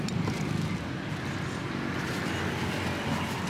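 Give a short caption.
Steady roadside traffic noise, with an occasional faint knock of a cleaver chopping grilled sausage and meat on a chopping block.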